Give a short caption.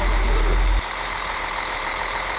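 Truck-mounted crane's diesel engine running steadily.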